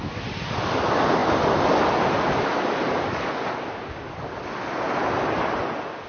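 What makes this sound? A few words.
ocean waves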